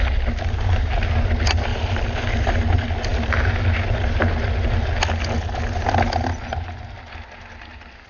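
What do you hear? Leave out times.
Drop-bar mountain bike riding a rocky dirt trail: a steady low rumble from the tyres and wind, with scattered sharp clicks and rattles from the bike.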